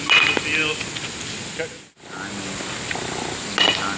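Baseball bat meeting pitched balls on two bunts: a sharp crack with a brief ring about a third of a second in, and another near the end.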